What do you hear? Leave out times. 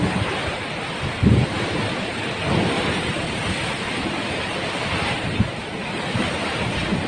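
Typhoon wind and driving rain.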